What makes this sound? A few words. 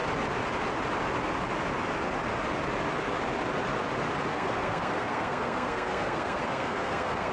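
rain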